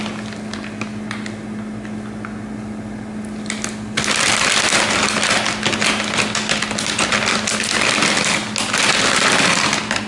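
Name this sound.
plastic bag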